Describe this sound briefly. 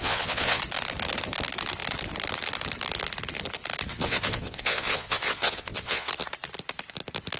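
Ground firework spraying sparks with a dense, continuous crackle and hiss.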